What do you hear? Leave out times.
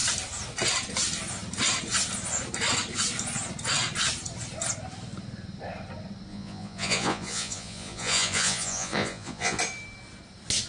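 Metal tools clinking and tapping on a bicycle wheel's hub and spokes: a long run of sharp, irregular metallic clicks.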